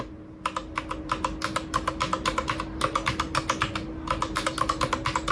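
Typing on a Royal Kludge RK61 mechanical keyboard with brown switches: a quick, uneven run of keystroke clicks, with a brief pause just before half a second in.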